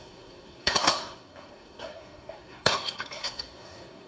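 Kitchen cookware noises as a pot is stirred with a wooden spoon: a short scrape about a second in, then a sharp clink a little before three seconds followed by a few lighter clinks.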